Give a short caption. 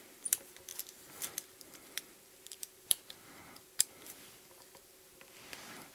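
Light metallic clicks and clinks of the Davosa Ternos Ceramic GMT's link bracelet as the watch is handled and put on the wrist, about a dozen scattered irregularly. Soft rubbing of hands and sleeve comes between them.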